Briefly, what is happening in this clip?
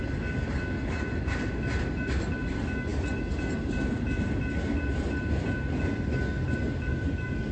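Union Pacific freight train of autorack cars rolling past a level crossing, its wheels clattering over the rails in a steady rumble. Steady high ringing tones sound over it throughout.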